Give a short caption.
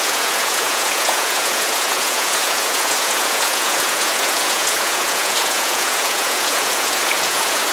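Steady rain falling, an even hiss with faint scattered drop ticks.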